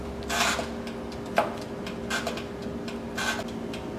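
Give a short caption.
Metal trays and racks of a small toaster oven knocking and clinking as it is handled, over a steady hum.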